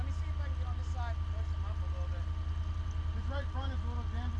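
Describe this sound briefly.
Side-by-side UTV engine idling and running low and steady as the machine crawls down a rock drop in a creek bed.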